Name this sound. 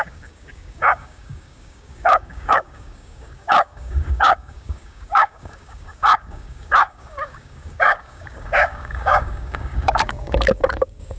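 dog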